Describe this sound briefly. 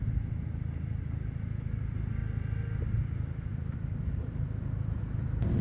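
Steady low outdoor rumble.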